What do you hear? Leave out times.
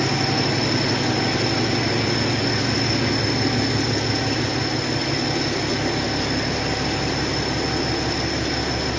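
Locomotive engine running close by.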